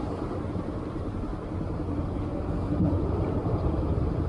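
Steady low rumble of wind on the microphone by the open sea, with one short louder bump about three seconds in.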